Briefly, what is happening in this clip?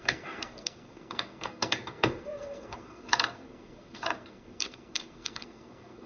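Irregular metallic clicks and rattles of a screwdriver and parts knocking against a steel PC case as it is reassembled.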